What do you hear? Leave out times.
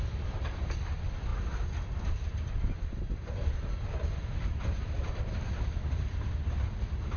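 A freight train's covered hopper cars and tank cars rolling past: a steady low rumble of steel wheels on the rails.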